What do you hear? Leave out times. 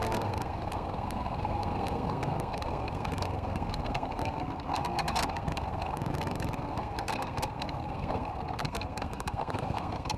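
Off-road vehicle engine running continuously on a rough dirt trail.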